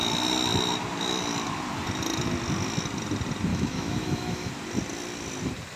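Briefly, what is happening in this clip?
Motor traffic passing close by: a truck's engine and motorcycles going past one after another, their engine notes repeatedly rising and falling.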